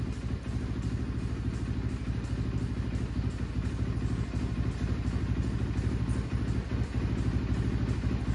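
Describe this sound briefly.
Dirt bike engine of a snowbike running on a stand.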